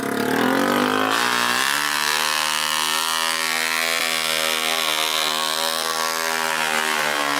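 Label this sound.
motorcycle engine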